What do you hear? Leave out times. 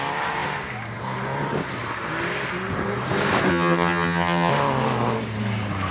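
Small car's engine driven hard, revving up and dropping back again and again as it brakes, turns and accelerates through tight corners, with some tyre squeal.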